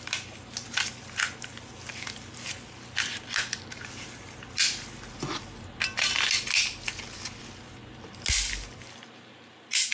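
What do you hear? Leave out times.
Smith & Wesson Equalizer 9mm pistol being reassembled by hand: a run of small clicks and knocks of the polymer frame and steel slide going back together.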